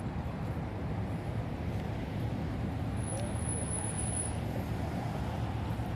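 Steady low engine rumble with outdoor traffic-like noise, unbroken throughout.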